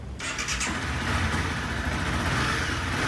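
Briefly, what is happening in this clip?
Honda CBR motorcycle engine running.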